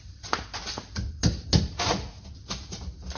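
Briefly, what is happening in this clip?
Steel tow bar being pulled and wriggled out of a VE Commodore wagon's chassis rails by hand.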